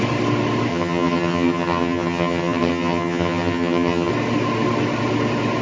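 Steady background room noise: a low hum under an even hiss, with no distinct sounds.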